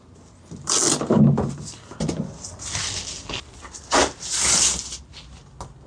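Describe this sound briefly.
Unpacking handling noise from a hard plastic carry case: a string of short tearing, rustling scrapes as the straps and wrapping around a tablet are pulled off, with a few light knocks against the case.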